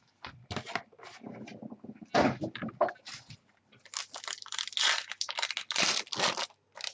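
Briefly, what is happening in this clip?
Football card packs being handled and torn open: wrappers crinkling and ripping in irregular bursts.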